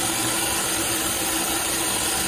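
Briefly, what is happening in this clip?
Handheld electric core drill running steadily under load, its diamond core bit dry-grinding into granite, with compressed air from a blow gun hissing at the cut. The grinding noise holds even and unbroken.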